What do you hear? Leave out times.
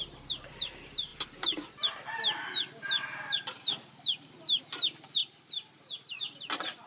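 Chicks peeping.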